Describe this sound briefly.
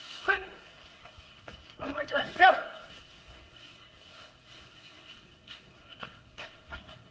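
A dog working through loose straw bales: faint, scattered rustling of straw and light ticks of paws, over a low steady hum.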